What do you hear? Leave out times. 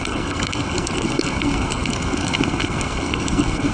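Underwater reef sound: scattered sharp clicks and crackles over a steady low hiss.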